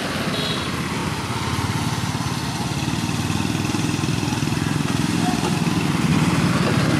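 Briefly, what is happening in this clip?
A motor engine passing.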